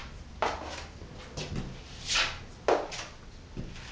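A 6-inch drywall knife spreading joint compound over a taped bevel joint: about six short scraping strokes, roughly one every half second to second.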